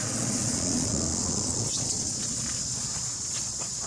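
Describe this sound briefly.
Steady high-pitched drone of insects in the surrounding woodland.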